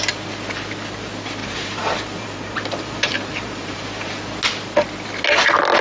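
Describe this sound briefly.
Light handling sounds of a small lidded box: a few isolated clicks.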